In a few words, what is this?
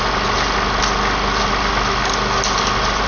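electrical hum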